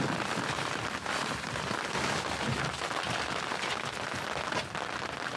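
Steady rain pattering, with many separate drops ticking on nearby surfaces.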